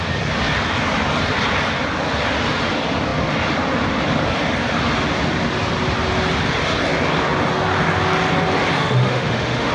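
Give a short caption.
F-35B Lightning II hovering on its single Pratt & Whitney F135 jet engine and lift fan: a loud, steady jet roar that swells and eases slightly without stopping.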